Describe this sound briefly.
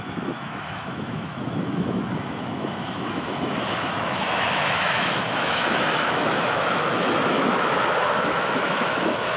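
Boeing 777 freighter's jet engines running loud during the landing roll just after touchdown.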